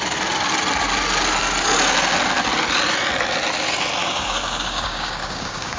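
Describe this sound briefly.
1350 kV brushless motor and drivetrain of a Redcat Earthquake 8e RC car with a 30-tooth pinion, whining as the car accelerates hard away.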